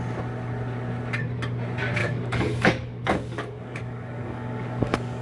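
Shanklin A26A automatic L-bar shrink-wrap sealer cycling on a small product: a steady machine hum under a run of sharp mechanical clacks and knocks, loudest a little before halfway through.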